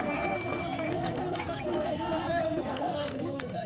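A kabaddi raider's breath-held chant of 'kabaddi, kabaddi' repeated without a break, over the shouting of a crowd of spectators.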